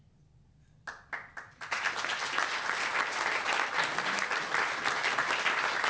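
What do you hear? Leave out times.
Audience applauding.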